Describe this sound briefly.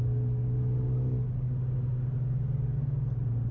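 Renault Megane RS's turbocharged four-cylinder engine through an Akrapovic exhaust, driving under load.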